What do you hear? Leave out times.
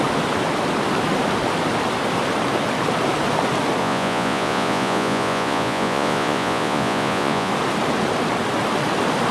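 A rocky woodland creek flowing over stones, a steady rushing of water.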